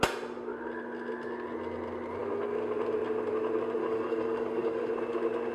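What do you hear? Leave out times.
Stand mixer motor running at medium-low speed, its paddle beating almond paste and sugar in a glass bowl.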